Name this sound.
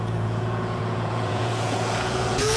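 screw gun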